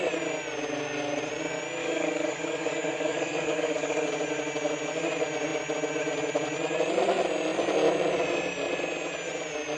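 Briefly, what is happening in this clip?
Brushless motors and 10-inch propellers of an FPV quadcopter in flight, a continuous whine whose pitch rises and falls with the throttle.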